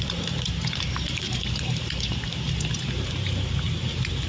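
Eggshells cracking and small taps of shell and fingers against a black iron kadai as eggs are broken into it: scattered light clicks, sharpest near the start, over a steady low hum.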